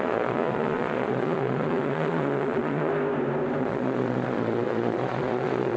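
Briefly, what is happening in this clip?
Three-engine supercharged modified pulling tractor running at full throttle under load as it drags a weight-transfer sled, a loud, steady engine note with a slightly wavering pitch.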